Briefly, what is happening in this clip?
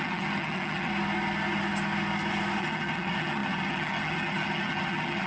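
Electric-motor-driven rice cake extruder running steadily, a constant unchanging hum, with soaked rice in its hopper.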